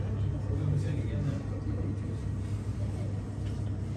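A steady low mechanical hum, with faint voices of people talking underneath it.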